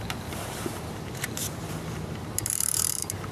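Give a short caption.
Handling of fishing tackle at close range.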